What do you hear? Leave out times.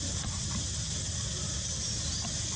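A steady high-pitched insect drone over a low rumble.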